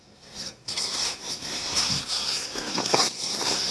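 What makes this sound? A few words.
jacket fabric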